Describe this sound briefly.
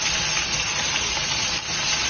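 Freshly added bok choy and carrot sizzling in hot oil in a wok with bacon and onion, a steady frying hiss.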